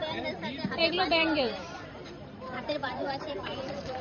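People talking, no clear words: background chatter.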